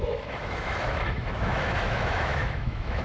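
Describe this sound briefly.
Wind rumbling on the microphone of a skier's camera while skiing downhill.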